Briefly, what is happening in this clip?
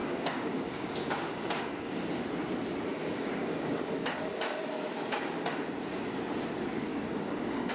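R46 subway train running into the station over steel rails.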